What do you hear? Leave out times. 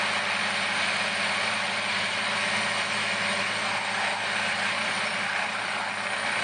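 Heavy machine engine running at a steady speed.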